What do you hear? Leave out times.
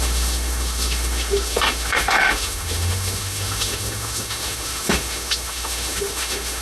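Water running and splashing.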